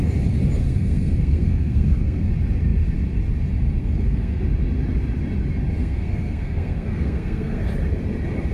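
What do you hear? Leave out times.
Freight train cars rolling past at close range as the train gets under way again after a stop: a steady rumble of steel wheels on rail.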